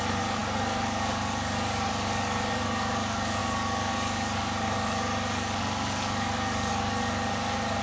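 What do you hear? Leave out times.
A backup power generator's engine running steadily in the background, a constant unchanging drone.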